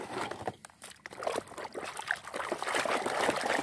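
A hand sloshing and stirring muddy, foamy water in a plastic basin full of plastic toys, with splashing and small knocks of the toys; the sloshing grows louder toward the end.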